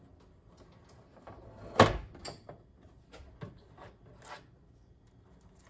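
A pinball topper set down onto the top of a pinball machine's backbox: one sharp clunk about one and a half seconds in, followed by faint handling clicks and rustles.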